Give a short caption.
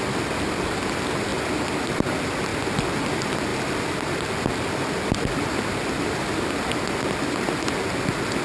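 Steady rush of a river with raindrops striking close to the microphone as irregular sharp ticks.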